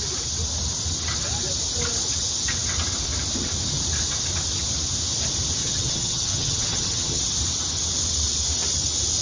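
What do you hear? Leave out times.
Steady, high-pitched buzzing of a summer insect chorus, unchanging throughout, over a low rumble.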